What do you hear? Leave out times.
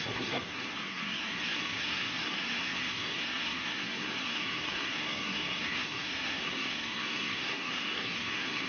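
Down-the-hole drill rig running steadily while drilling, heard from inside the rig's cab.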